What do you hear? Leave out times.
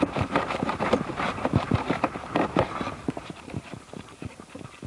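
Irregular clicking, knocking and rustling as shredded bamboo and leaves are pulled out of a clogged, unplugged electric garden shredder.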